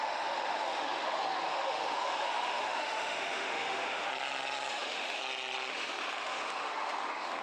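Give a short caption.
Common-rail diesel pickup engine running at full throttle, pulling a weighted sled, with a loud hiss over the engine note.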